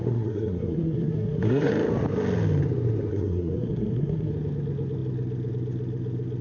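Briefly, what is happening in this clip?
A 2006 Lincoln LS V8 with a muffler delete (resonators and catalytic converter kept) idles through its dual exhaust, heard close to the tailpipes.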